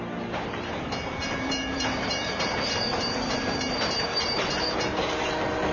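Diesel-hauled train running along the track, the wheels clacking over the rail joints, with a thin high squeal, growing louder in the first second.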